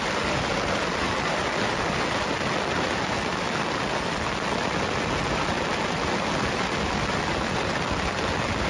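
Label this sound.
rain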